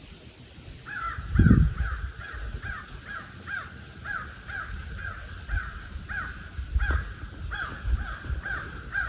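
An animal calling in a long, even series of short, slightly falling notes, about two a second, starting about half a second in. A low thump on the microphone comes about one and a half seconds in.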